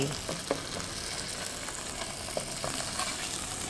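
A salmon fillet sizzling in hot vegetable oil in a frying pan, just laid in: a steady hiss with a few small pops.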